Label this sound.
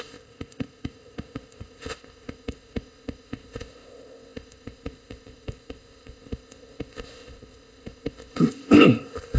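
stylus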